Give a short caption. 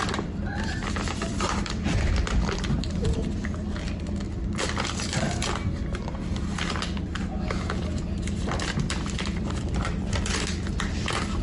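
A bag of cornstarch crinkling in a series of irregular crackles as it is squeezed and shaken over a bowl of shredded vegetables.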